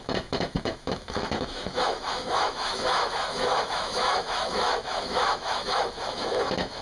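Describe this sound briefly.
Fingernails scratching steadily over a hard surface in quick repeated strokes.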